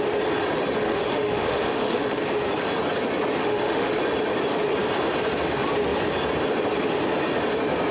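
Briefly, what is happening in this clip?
Tank cars of a unit oil train rolling past close by: a loud, steady rumble and clatter of steel wheels on the rails, with a steady ringing tone running under it.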